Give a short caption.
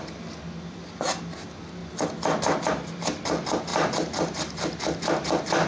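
Large kitchen knife finely slicing an onion on a plastic chopping board.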